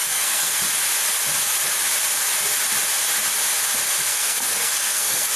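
Steam locomotive Spreewald letting off steam in a steady, even hiss.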